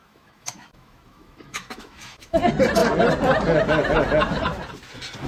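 A few faint clicks, then a sudden loud burst of wavering laughter lasting about two and a half seconds, from about halfway through.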